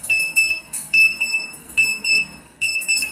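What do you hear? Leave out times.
Homemade microcontroller alarm clock's onboard buzzer sounding its alarm.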